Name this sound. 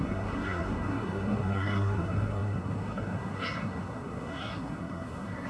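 kitten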